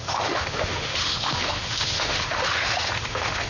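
Feet wading through shallow water, with small irregular splashes and trickles.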